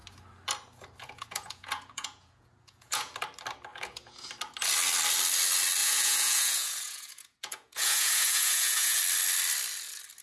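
Scattered clicks and ratcheting as a tool is worked onto a bolt, then a cordless power tool runs twice for about two and a half and three seconds, spinning out the bolts of the exhaust bracket at the gearbox cross member.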